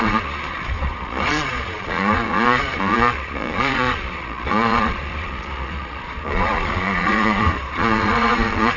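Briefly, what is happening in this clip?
KTM 85cc two-stroke dirt bike engine revving up and dropping back over and over as the throttle is worked and the gears change.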